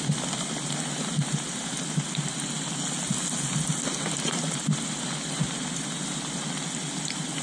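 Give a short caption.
Breaded crappie fillets deep-frying in hot oil: a steady sizzle with scattered sharp pops.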